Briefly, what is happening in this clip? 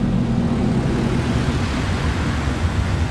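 Touch-free car wash water jets spraying hard against a pickup's windshield and body, heard from inside the cab as a loud, steady rush, with a low steady hum from the idling truck underneath.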